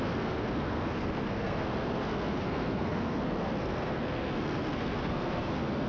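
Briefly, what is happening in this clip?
UTV (side-by-side) driving along a sandy dirt track: a steady, loud rush of engine and tyre noise mixed with wind buffeting the microphone.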